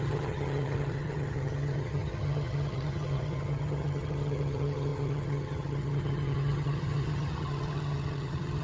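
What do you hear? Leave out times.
Farmtrac 6050C 4WD tractor's diesel engine running steadily under load, driving a rotary tiller through flooded paddy mud.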